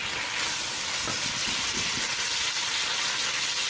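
Chopped onions and tomatoes sautéing in hot oil in a wok: a steady sizzle as they are stirred with a wooden spatula.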